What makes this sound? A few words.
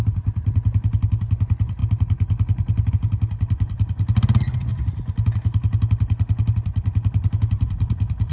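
ATV engine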